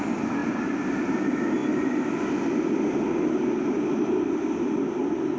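Metro train running through the underground station, a steady, loud rumble that grows a little louder about a second in.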